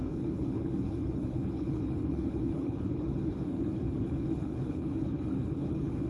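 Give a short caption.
Steady in-cabin noise of a Boeing 737-700 on approach, heard from a seat over the wing: a low rumble of its CFM56-7B engines and airflow, with a faint steady high whine.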